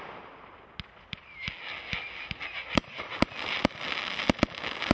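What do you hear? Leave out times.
Brothers Pyrotechnics 'Fire One' single-ignition firework cake firing.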